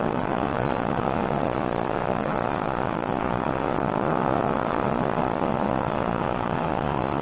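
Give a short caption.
Jet noise of a Boeing 747-400's four engines as it climbs away after takeoff: a steady broad rush that slowly fades as the aircraft recedes.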